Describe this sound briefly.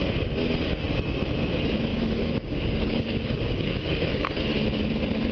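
KTM 250 SX two-stroke single-cylinder motocross engine under riding load, its pitch rising and falling as the throttle is worked across rough ground.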